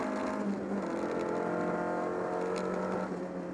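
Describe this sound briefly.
Volvo 242 rally car's engine held at high revs, heard from inside the cabin.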